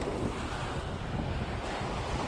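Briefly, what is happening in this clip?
Choppy surf washing around the legs of someone standing in the shallows, with wind buffeting the microphone.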